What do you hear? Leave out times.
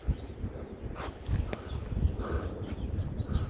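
Open-air ambience: a steady high-pitched insect trill over an uneven low rumble on the microphone, with a few faint clicks.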